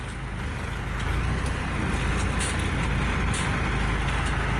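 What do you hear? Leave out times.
John Deere tractor engine running under load while pulling a John Deere 214T small square baler that is baling hay, with scattered clicks and knocks from the baler.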